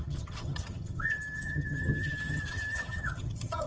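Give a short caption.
Steady held whistles calling racing pigeons in to the loft.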